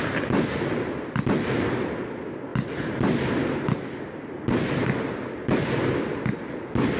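"Last Chance" consumer firework cake firing its shots into the air: about ten sharp bangs at uneven spacing, with a steady hiss between them.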